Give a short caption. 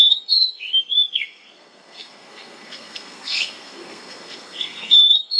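Oriental magpie-robin singing: four loud bursts of rapid, sliding whistled notes, with softer chirps between them. Between the bursts, a steady hiss comes and goes.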